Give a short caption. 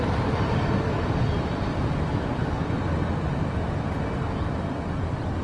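A passing train's rumble and wheel noise on the rails, a steady roar that slowly fades.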